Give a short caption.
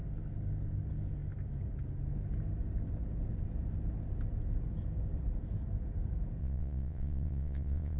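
Car engine running at low speed and tyres rolling over a street of interlocking paving blocks, heard from inside the car as a steady low rumble.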